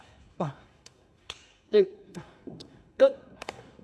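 A man marking a dance rhythm with three short sung syllables, the last the loudest, with sharp clicks scattered between them.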